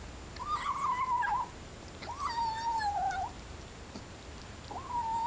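Black-and-white kitten meowing three times, high-pitched, each call about a second long, the last one shorter.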